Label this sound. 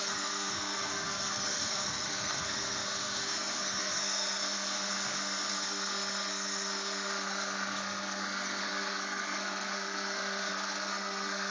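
hoist motor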